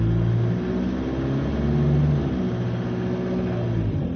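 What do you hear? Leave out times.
Bus engine heard from inside the passenger cabin, pulling away hard from a stop.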